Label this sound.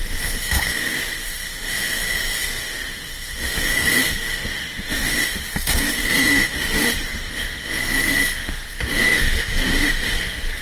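dirt bike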